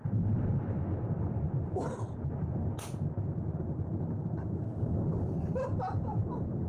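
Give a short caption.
Thunder after a nearby lightning strike.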